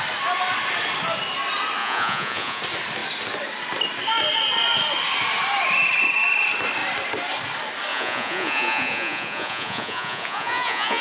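Indoor volleyball play: knocks of the ball being struck and bouncing, short high squeaks, and players' and spectators' voices, all echoing in a large hall.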